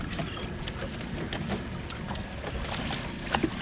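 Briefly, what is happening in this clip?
90 hp Yamaha outboard motor idling steadily while the trawl net is hauled in by hand, with a few sharp knocks along the way.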